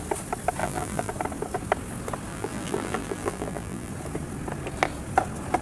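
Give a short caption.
Irregular clicks and knocks of a screwdriver working the screws in the plastic underside of a Panasonic MX-101SG1 blender base, with the housing being handled on a plastic table.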